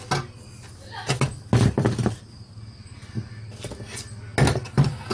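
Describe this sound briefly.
Steady high-pitched cricket chirping throughout, under a few sharp knocks and clatters from an aluminium scooter crankcase cover being handled.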